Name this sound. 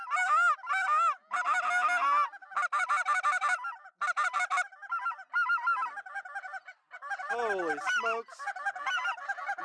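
goose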